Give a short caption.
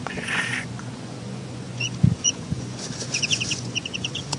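Young chicks peeping in quick, trilling runs of high notes, scattered throughout, over the scratchy rustle of dirt as they dust-bathe.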